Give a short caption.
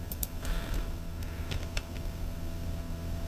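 Computer keyboard keystrokes and mouse clicks, scattered and irregular, over a steady low hum.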